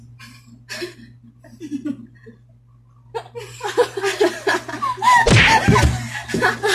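Young women laughing and giggling. It is quiet at first, then the laughter builds from about halfway in into quick repeated bursts, with a couple of dull thumps near the middle.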